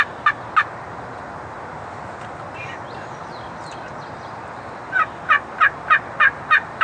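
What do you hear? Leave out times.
Wild turkey yelping.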